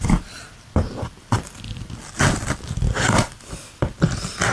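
A knife blade stabbing and slicing through the packing tape and cardboard of a shipping box: a string of short, sharp stabs with some tearing, the loudest a little past three seconds in.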